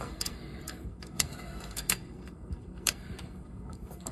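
Several faint, scattered clicks and light taps of small metal screws being picked up and handled, over a faint steady low hum.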